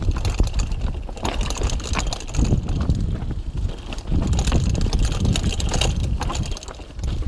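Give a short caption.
Mountain bike rattling and clattering over rocks and ruts on a fast trail descent, many sharp knocks over a steady low rumble of wind on the microphone.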